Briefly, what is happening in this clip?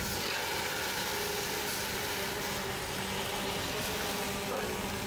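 Wet, beer-braised chicken thighs sizzling and hissing on a hot charcoal grill grate.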